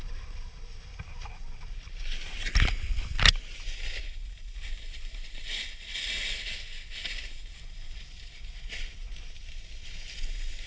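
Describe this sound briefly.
Snowboard edges scraping and carving over packed and loose snow, the hiss swelling and fading with each turn, over a steady rumble of wind on the action camera's microphone.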